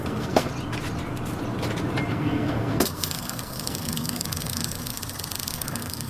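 MIG welder laying a short tack weld on a steel plate: a steady, fine crackle of the arc starts about halfway in and cuts off abruptly at the end, after a few small clicks as the torch is positioned.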